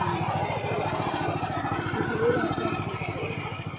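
Small engine of a walk-behind hand reaper running steadily as the machine drives along, with a fast, even firing beat; it grows slightly quieter near the end.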